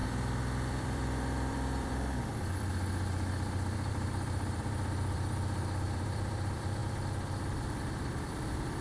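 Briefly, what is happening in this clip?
Bus engine running as the bus drives along, heard from inside the cabin.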